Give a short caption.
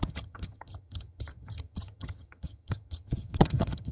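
Fast, irregular tapping and clicking from long acrylic fingernails.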